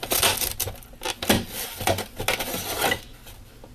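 Utility knife scoring through white craft board beside a metal ruler: a run of short scrapes and clicks, the sharpest about one and a half seconds in.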